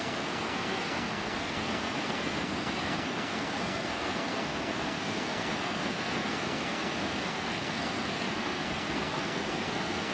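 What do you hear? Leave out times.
McArthur-Burney Falls: water pouring and splashing down a mossy rock face in many streams, a steady loud rush.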